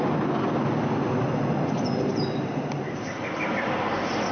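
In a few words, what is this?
bird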